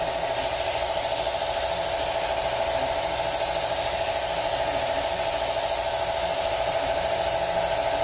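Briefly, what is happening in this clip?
Gravity-feed paint spray gun hissing steadily as compressed air atomises the paint, with a constant whistle-like note under the hiss.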